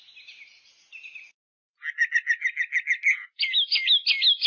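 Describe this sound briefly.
Birds chirping and whistling.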